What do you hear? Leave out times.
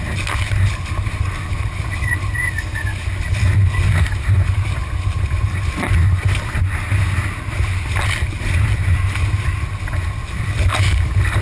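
Kiteboard riding fast over the sea: wind rumbling on the microphone and water rushing and spraying along the board. A few sharp knocks come through.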